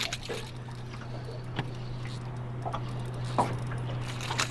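Water trickling and sloshing around a small fishing boat over a steady low hum, with scattered light clicks; the hum stops near the end.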